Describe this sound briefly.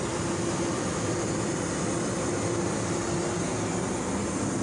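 Boeing 737 MAX 8 cabin noise in flight, a steady low roar.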